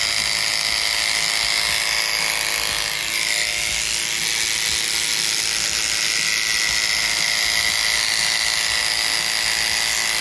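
Electric horse clippers buzzing steadily as the blade cuts through a horse's long, thick coat, with a brief change in tone about three seconds in.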